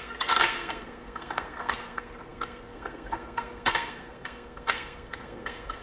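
Light, irregular metallic clicks and ticks of bolts being threaded by hand through the base of a UR10 robot arm into the tabletop, over a faint steady hum.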